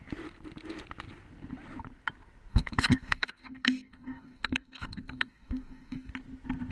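Handling noise of an action camera being moved around on an inflatable kayak: a string of sharp knocks and clicks as it bumps the kayak's side and the paddle, with a steady low hum from about two and a half seconds in.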